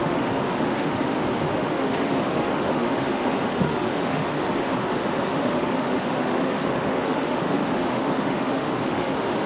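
Steady rush of flowing river water, even and unchanging, with one faint click about three and a half seconds in.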